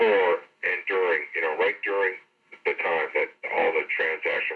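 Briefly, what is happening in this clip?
A man talking: only speech, with short pauses.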